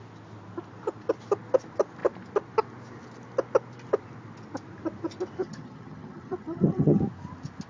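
A rooster clucking: a run of short, quiet clucks at about three a second, then a louder, longer call with a falling pitch near the end.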